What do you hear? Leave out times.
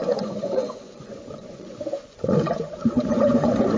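Scuba diver breathing through a regulator underwater.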